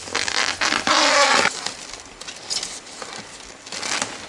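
Plastic wrap being pulled off its roll and stretched around a tree trunk, giving a few short crackling rasps. About a second in there is a louder, longer screech lasting about half a second.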